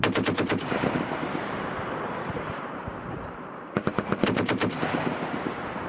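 M2 .50 caliber heavy machine gun firing two short bursts of rapid shots, each about a second long, roughly three seconds apart. A long rolling echo carries on after each burst.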